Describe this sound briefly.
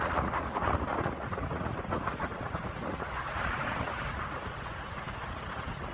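Wind rushing over the microphone of a phone on a moving motorcycle, with engine and road noise underneath.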